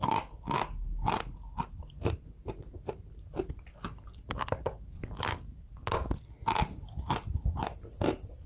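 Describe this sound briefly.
Close-miked dry crunching of hard white chalk being bitten off a lump and chewed: a quick run of sharp snaps.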